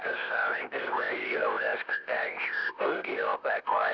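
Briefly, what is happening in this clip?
A CB radio receiving long-distance skip on channel 28: narrow-band voices come through static and hiss, rising and fading.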